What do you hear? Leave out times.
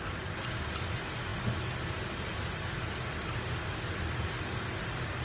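Paintbrush bristles brushing in short, scratchy strokes over a painted tumbler, over a steady low hum.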